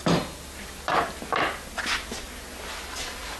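Three sharp metal knocks a little under a second apart, then a few faint taps, as the shut-off acetylene soldering torch is handled in its wire stand on a wooden bench. No flame hiss: the torch is off.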